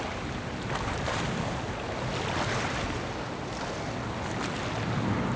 鎖港里, Magong City - In the small beach
Waves and tides, In the small beach
Zoom H6 + Rode NT4